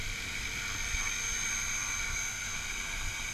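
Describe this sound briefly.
Gaui X3 electric RC helicopter hovering low, with the steady high-pitched whine of its motor and spinning rotors.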